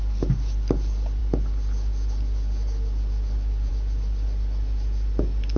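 Marker pen writing on a whiteboard: faint short strokes with a few light taps of the pen tip, over a steady low hum.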